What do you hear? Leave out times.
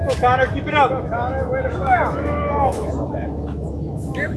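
Outdoor baseball-field sound.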